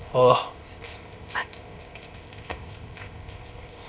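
Knife and fork cutting through stuffed roast chicken on a ceramic plate, with a few light clicks and scrapes of the metal against the plate.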